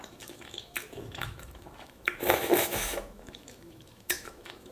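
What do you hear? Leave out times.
Close-miked mouth sounds of eating chowmein noodles: wet chewing with many short clicks as the noodles are drawn in and chewed.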